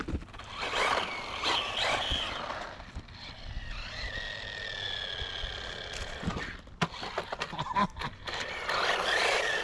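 Brushless electric motor of a 1/16 scale RC car whining through rising and falling pitch as it is driven fast over asphalt, with a hiss of tyres on the road. A sharp knock comes at the very start and another about seven seconds in.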